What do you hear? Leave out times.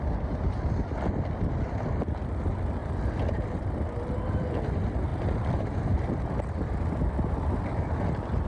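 Bicycle rolling over brick paving, a steady rough rumble and rattle.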